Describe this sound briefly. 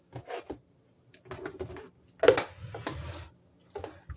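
Hands handling metal toaster parts and cleaning things on a kitchen counter: irregular clacks, knocks and short scraping and rubbing bursts.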